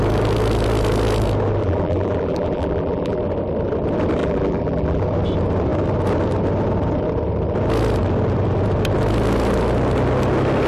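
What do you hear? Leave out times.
A motorcycle engine runs steadily at road speed, with wind rushing over the microphone.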